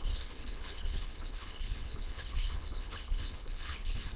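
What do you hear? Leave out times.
Chef's knife blade stroked back and forth on a whetstone.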